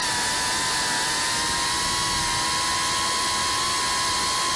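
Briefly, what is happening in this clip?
GEPRC Cinelog35 FPV quadcopter's brushless motors and propellers, a steady high whine, heard close up from the onboard camera with loud wind rushing over the microphone.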